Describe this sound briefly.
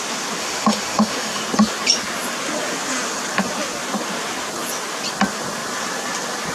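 A bee buzzing as it hovers around flowers, with several sharp clicks scattered through.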